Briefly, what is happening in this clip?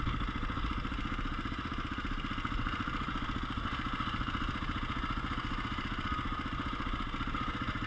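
KTM EXC enduro motorcycle's single-cylinder engine running steadily at low throttle as the bike rolls slowly.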